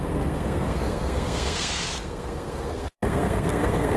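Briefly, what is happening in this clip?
Diesel locomotive running steadily as the locomotives roll slowly along the track.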